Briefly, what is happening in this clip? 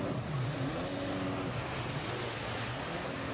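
Jet ski engines running, their pitch rising and falling with the throttle, over a steady wash of splashing water and surf.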